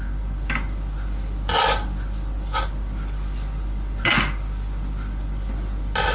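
Kitchen knife knocking on a wooden cutting board while slicing a boiled egg: about five short, separate knocks, the loudest a little past the middle.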